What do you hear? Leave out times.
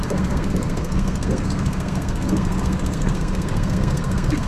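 Outboard motor running steadily at trolling speed on a small fishing boat, a low drone.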